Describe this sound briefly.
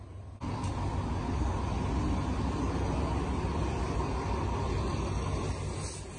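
Diesel passenger train pulling into a station.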